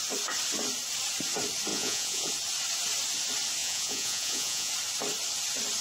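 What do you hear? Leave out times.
Chopped onions sizzling in hot coconut oil in a nonstick pan as they sauté until soft.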